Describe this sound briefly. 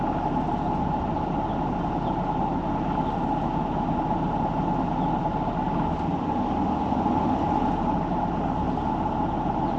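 Steady road noise of a car being driven: tyre and engine sound that holds even throughout, with no sudden events.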